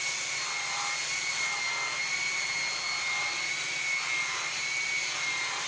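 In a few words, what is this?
rotary polisher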